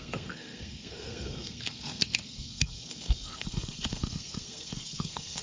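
Scattered light knocks, taps and rattles of handling over a steady faint hiss.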